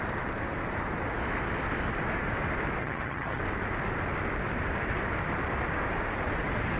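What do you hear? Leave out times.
Steady rush of wind over the onboard camera microphone mixed with the electric motor and propeller of an FPV-Raptor 1600 RC plane in flight, with a high hiss that comes and goes.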